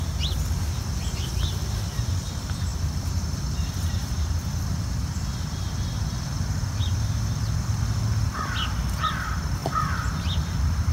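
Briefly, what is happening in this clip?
Outdoor ambience with wild birds.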